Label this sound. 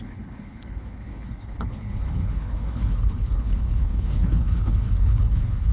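car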